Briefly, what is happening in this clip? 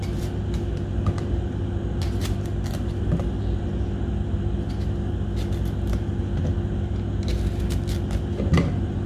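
Light, scattered knife clicks as small pieces are cut by hand and dropped into a wooden mortar, over a steady low hum.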